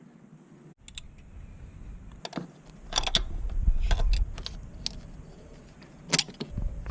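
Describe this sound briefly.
Scattered metallic clicks, clanks and knocks of tools and parts being handled while working on the car's engine.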